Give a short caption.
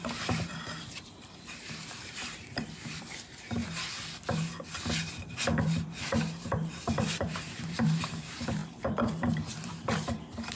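Hand kneading dumpling dough with the fist in a glass bowl: irregular soft pressing, rubbing and knocks of dough against the glass, over a steady low hum.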